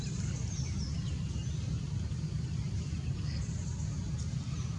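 Steady low rumble of outdoor background noise, with faint high chirping now and then.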